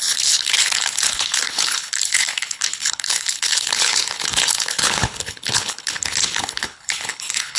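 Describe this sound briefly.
Crinkly card-pack wrapper being handled and opened, a dense run of irregular crackles and rustles.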